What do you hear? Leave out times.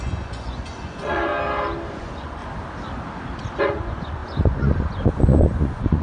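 Long Island Rail Road diesel train's horn sounding the grade-crossing signal as it approaches.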